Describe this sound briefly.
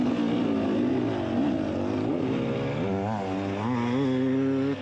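2024 KTM 300XC two-stroke single-cylinder dirt bike engine revving as the bike pulls away and rides a dirt trail.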